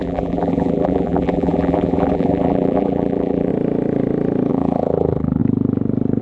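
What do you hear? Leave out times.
Steady rush of wind over the microphone while riding a bicycle.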